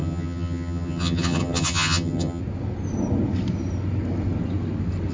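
Small metal hardware clinking and rattling for about a second, starting about a second in, with a few lighter ticks later, over a steady low hum.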